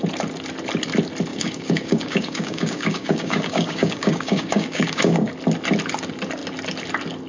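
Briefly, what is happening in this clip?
Wire balloon whisk quickly beating eggs into a runny cream cheese and crème fraîche batter in a glass bowl.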